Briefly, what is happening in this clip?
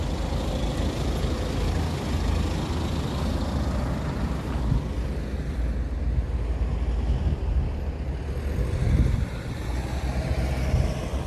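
Motor vehicle running close by: a low engine and road rumble.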